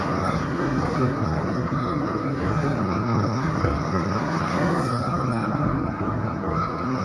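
Steady running noise of a moving bus heard from inside: engine and road noise, with no marked change.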